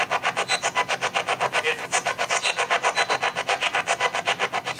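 Spirit box sweeping through radio stations: a rapid, even chop of static and radio fragments, about ten bursts a second.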